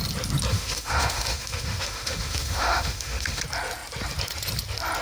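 A dog panting softly at close range over a low rumble of wind on the phone's microphone, with footsteps on a dirt track and a single sharp click about three and a half seconds in.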